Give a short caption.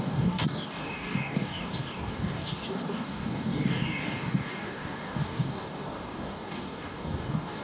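Bushveld ambience: birds and insects calling.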